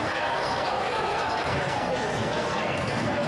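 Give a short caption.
Crowd noise in a large gym during a basketball game: many voices talking and calling out, with a basketball being dribbled on the hardwood court.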